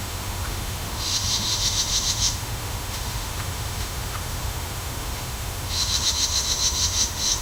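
A small animal's high, rapid trill, heard twice, each about a second and a half long and about four seconds apart.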